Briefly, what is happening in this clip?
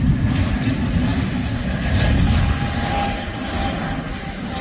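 Airbus A321neo's twin turbofan engines at take-off thrust through the take-off roll and lift-off.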